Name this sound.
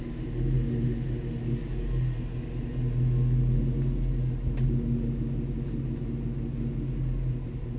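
car engine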